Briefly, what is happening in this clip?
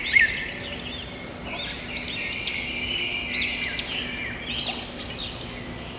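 Small birds chirping throughout.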